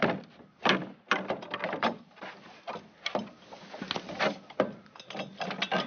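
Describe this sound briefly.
Pallet buster prying a wooden board off a pallet: a quick run of cracks, creaks and knocks as the board and its nails work loose.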